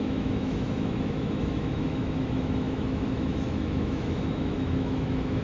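A steady mechanical hum: a constant low drone with a low rumble beneath, unchanging throughout.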